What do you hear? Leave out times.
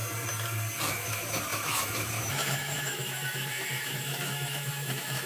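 Moulinex electric hand mixer running, its beaters whisking cake batter in a plastic bowl.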